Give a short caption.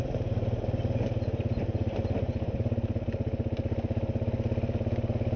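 ATV engine running steadily along a trail, a low drone with a fast even pulse, with a few faint clicks from the trail or the machine.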